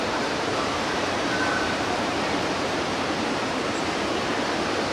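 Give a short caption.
Steady rushing water noise, an even wash with no breaks.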